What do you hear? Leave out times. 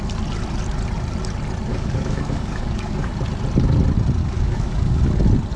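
Honda 30 hp four-stroke outboard motor running steadily at trolling speed, with gusty noise on the microphone.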